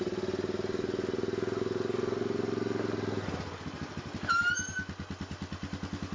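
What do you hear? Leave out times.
New Honda 90 four-stroke outboard motor running steadily under way.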